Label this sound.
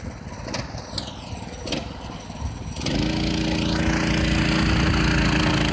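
mini bike engine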